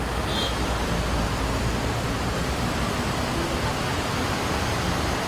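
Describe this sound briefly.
Road traffic on a rain-wet road: a steady hiss of tyres and engines.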